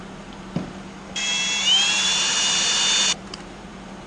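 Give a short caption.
Cordless drill with a fresh bit running in three short spells as it bores a hole in an aircraft engine's steel exhaust pipe for an EGT sensor.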